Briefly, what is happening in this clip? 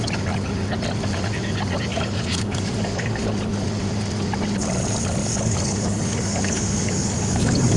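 Steady low hum under faint room noise.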